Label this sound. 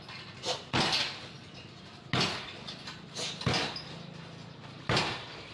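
heavy bag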